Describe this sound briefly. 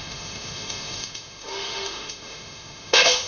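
Chatti pathiri sizzling in a non-stick pan on a gas stove as its lid comes off: a steady soft hiss.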